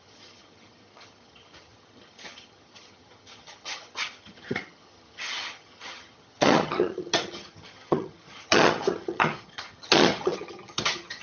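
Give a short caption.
Tomahawk chopping into a 2x4 of soft construction lumber: a run of sharp wooden chops as the blade bites out a V-notch.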